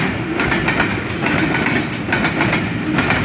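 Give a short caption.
Goods train of container flat wagons rolling past at close range: steady wheel-on-rail noise with a regular clickety-clack as the wheels cross the rail joints.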